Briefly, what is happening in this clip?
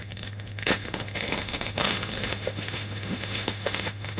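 Plastic shrink-wrap being torn and crumpled off a cardboard product box, with irregular rustling and handling noise and two sharp knocks.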